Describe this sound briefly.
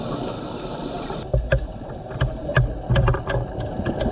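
Underwater sound picked up through a dive camera's housing: a steady low water rumble, with loud low bursts now and then and scattered sharp clicks.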